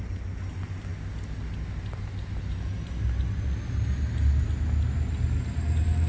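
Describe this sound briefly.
GT22 diesel-electric locomotive approaching with a passenger train, its engine's low rumble growing steadily louder as it comes closer.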